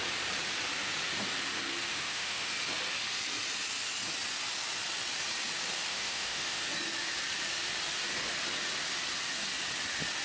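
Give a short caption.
Steam locomotive hissing loudly and steadily as it vents steam while moving slowly past at close range.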